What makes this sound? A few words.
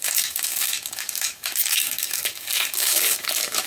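foil wrapper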